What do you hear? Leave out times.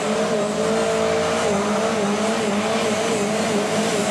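Lifted Suzuki Samurai mud rig's engine held at high revs while its big tires churn through a flooded mud hole, with mud and water splashing.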